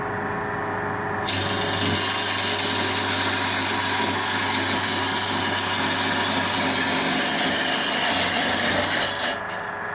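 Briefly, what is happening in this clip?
Wood lathe turning a mallet blank while a hand-held gouge cuts the spinning wood: a rough, continuous scraping hiss of the cut over a steady machine hum.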